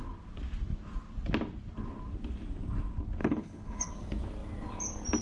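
Feet thudding onto a tarp over grass about every two seconds as each foot comes down from a standing knee raise, over a low wind rumble on the microphone. Short high bird chirps come in near the end.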